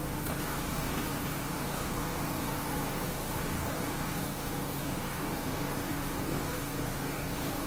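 Steady low mechanical hum under a light hiss, unchanging throughout, with one faint click about half a second in.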